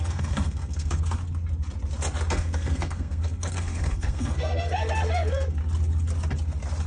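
Ringneck doves in an aviary: one dove gives a wavering, stuttering coo about four and a half seconds in, over scattered light ticks and taps from the birds moving about on the seed-strewn floor and a steady low hum.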